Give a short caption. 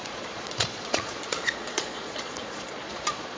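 Badminton rackets striking a shuttlecock in a rally.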